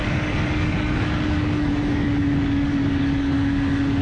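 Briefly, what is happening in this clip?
BMW S1000RR inline-four engine with an Akrapovic slip-on exhaust running at a steady cruise.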